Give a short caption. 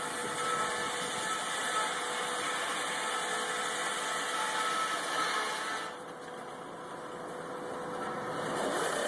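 A large circular headsaw in a sawmill running steadily with a constant hum, its pitch and level shifting as it is fed through a log on the carriage.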